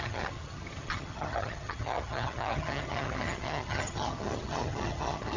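Hand saw cutting wood in quick, even strokes, about three a second, heard faintly.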